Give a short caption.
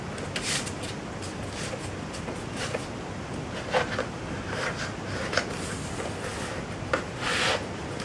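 A strip of printer paper being folded and creased by hand on a tabletop: irregular rustles and short sharp swipes as fingers press and slide along the folds.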